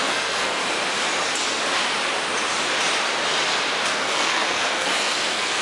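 Steady machinery and air noise of a car assembly plant's production line, with a few faint sharp clicks.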